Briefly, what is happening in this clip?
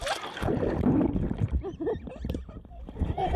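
Water splashing and sloshing in a shallow inflatable pool.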